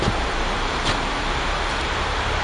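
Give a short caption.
Light handling noise as foam pool noodle is worked onto a PVC-pipe leg.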